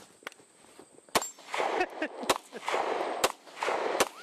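Beretta M92 9mm pistol firing four shots about a second apart, with steel targets ringing after the hits. The pistol is cycling shot after shot even though it is caked in dust and dirt.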